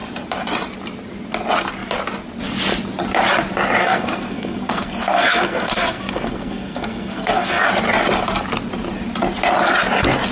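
Metal spoon stirring fried dough pieces through thick sugar syrup in a saucepan, with irregular scrapes and clinks against the pan's sides.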